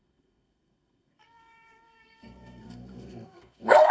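A dog and a cat vocalizing at each other at close quarters: a faint steady whine, then a low growl, then one short loud cry about three and a half seconds in.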